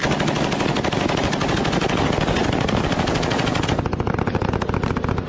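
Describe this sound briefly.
Automatic machine-gun fire.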